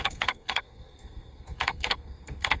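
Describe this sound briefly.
Typing on a computer keyboard.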